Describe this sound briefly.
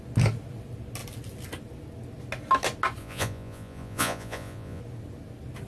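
Plastic cutting plates and a die handled and set onto a manual die-cutting machine.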